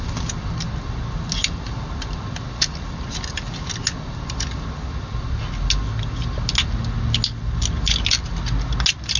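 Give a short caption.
Scattered light clicks and taps of hard plastic as a reissue G1 Transformers Starscream toy is worked from jet toward robot mode, its parts very tight.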